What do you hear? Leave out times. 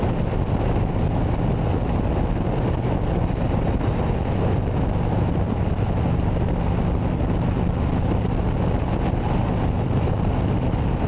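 Touring motorcycle engine running steadily at cruising speed, with wind noise buffeting the microphone.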